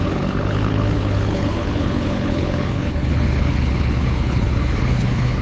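Adventure motorcycle engine running steadily while riding, getting louder a little past halfway through.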